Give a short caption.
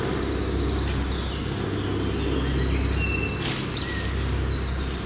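Small woodland birds chirping and trilling high over a steady low rumble.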